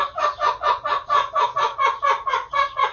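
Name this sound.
hen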